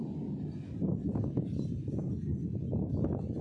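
Strong gusty wind in a thunderstorm, heard as a continuous low rumble that swells and dips with the gusts.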